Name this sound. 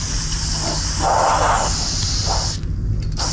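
spray can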